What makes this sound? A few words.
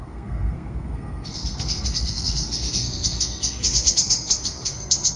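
animal chirping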